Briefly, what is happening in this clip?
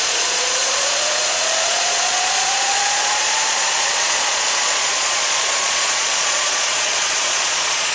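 Homemade Tesla turbine driven by compressed air at about 45–50 psi.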